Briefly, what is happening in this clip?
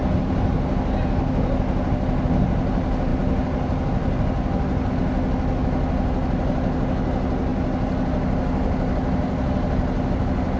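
Sawmill machinery running steadily and unloaded, a continuous engine-like hum with a constant pitch, while the log is being positioned rather than cut.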